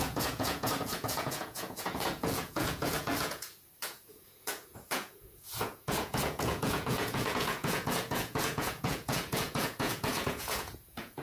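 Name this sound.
balloon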